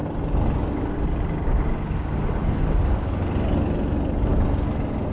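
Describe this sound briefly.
A small fishing boat's engine running steadily as the boat moves, with a rumbling drone.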